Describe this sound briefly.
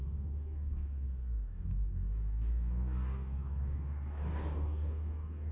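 Subaru BRZ's 2.0-litre flat-four engine heard from inside the cabin while driving on a freshly flashed Open Flash Tablet tune. It runs with a low steady note.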